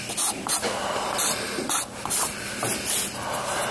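Pencil scratching on paper in a series of short sketching strokes, about six quick strokes at irregular intervals.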